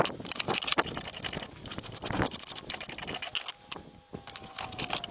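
Small hand-held blade shaving a curved wooden table leg in a run of short, quick scraping strokes.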